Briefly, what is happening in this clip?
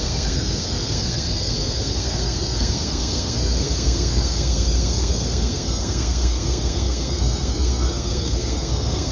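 Steady high buzzing of a cicada chorus, unbroken throughout, over a low rumble.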